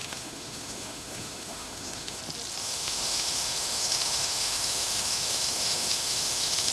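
Butter sizzling and frying in a hot nonstick frying pan. It is quieter at first with a few light clicks, then grows louder about two and a half seconds in as butter melts over the hot pan, and keeps up a steady crackling hiss.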